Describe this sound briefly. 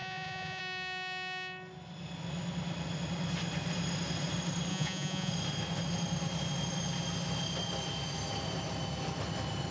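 3TE10U three-section diesel freight locomotive approaching under power, its diesel engines droning.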